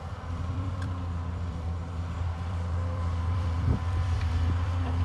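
Caterpillar 320 hydraulic excavator's diesel engine running steadily under load as it swings a full bucket of soil over a dump truck, with a single knock about three and a half seconds in.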